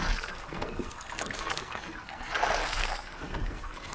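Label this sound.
water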